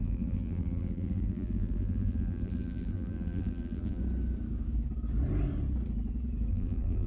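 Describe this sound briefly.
Audi A4 B6's twin-turbocharged four-cylinder engine running steadily.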